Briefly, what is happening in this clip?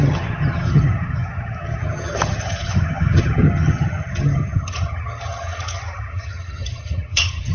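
Footsteps and brushing through dry weeds on gravelly ground.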